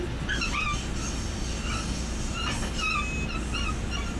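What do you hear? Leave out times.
Diesel railcar running along the track, heard from the driver's cab as a steady low rumble. Many short high chirps come and go over it.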